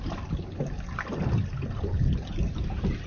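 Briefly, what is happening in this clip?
Water lapping and sloshing irregularly against the hull of a drifting fishing boat, with a low rumble of wind on the microphone.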